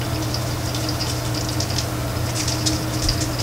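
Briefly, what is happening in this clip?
Dry barbecue rub being shaken from a shaker bottle onto racks of spare ribs: a quick, uneven patter of granules. A steady low hum runs underneath.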